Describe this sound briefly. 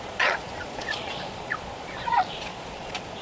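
Chickens clucking as they feed, in short scattered notes.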